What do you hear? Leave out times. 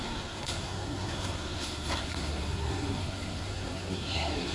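Metal spoon scraping thick peanut butter from a plastic food processor bowl into a glass jar: soft scraping with a few sharp clicks of spoon on bowl and jar, over a steady low hum.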